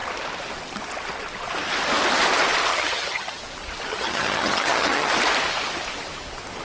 Soundscapes > Nature
250814 210715 PH Masasa beach at night
Masasa Beach at night. I made this recording at night, on a beautiful sand beach called Masasa beach, located in the south of Tingloy island, in Batangas province, Philippines. One can hear waves and wavelets lapping the sand, and a cricket in the background. Recorded in August 2025 with a Zoom H5studio (built-in XY microphones). Fade in/out applied in Audacity.
ambience, atmosphere, beach, calm, coast, cricket, evening, field-recording, island, night, ocean, Philippines, relaxing, sand, sea, seaside, shore, soundscape, tingloy, water, wavelets, waves